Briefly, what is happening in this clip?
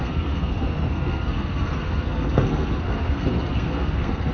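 Seibu 6000-series electric commuter train running steadily at speed, heard from the driver's cab: continuous rumble of wheels on rails.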